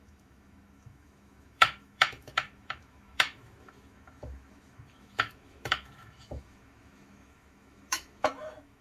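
Metal fork and knife clinking against a glass baking dish while cutting baked meat: about ten sharp clinks in three groups, starting about one and a half seconds in.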